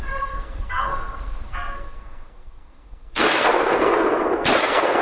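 Beagles baying on a rabbit's trail, a few short bays in the first two seconds. Then two loud blasts from a semi-automatic 16-gauge shotgun, just over a second apart, each with a long echoing tail.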